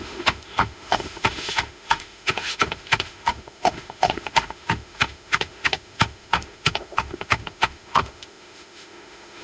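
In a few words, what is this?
food pounding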